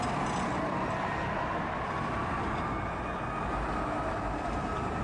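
Fire apparatus siren holding a high tone that slowly drops in pitch as the trucks pull away, over the steady rumble of heavy-vehicle engines and traffic, which deepens near the end.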